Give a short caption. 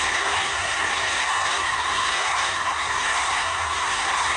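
Blue 3D-printed plastic gear train of a hand-cranked generator prototype running as it is turned, its gears meshing with a steady whir.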